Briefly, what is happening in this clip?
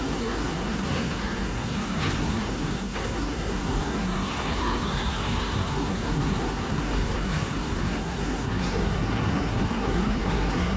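Steady industrial din of a hot coil-spring making line running as a red-hot steel bar is fed along its roller conveyor.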